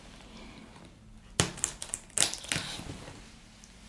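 Close-miked crackling and crunching of packing tape and cardboard on a taped black shipping box as it is handled, in two short bursts about one and a half seconds in and again around two and a half seconds in.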